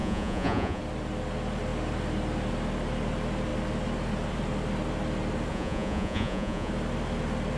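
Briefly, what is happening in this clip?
Terex PT30 compact track loader's diesel engine running steadily, with a few light clanks over it.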